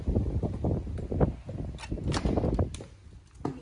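Irregular footsteps and knocks on wooden porch deck boards and a door while someone walks through the doorway into the house, growing quieter near the end.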